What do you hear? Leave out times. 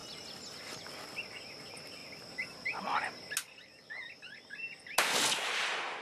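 Summer morning countryside.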